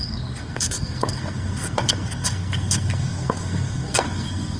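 Tennis rally: sharp pops of a racket striking the ball about every two seconds, with softer ball bounces on the hard court between.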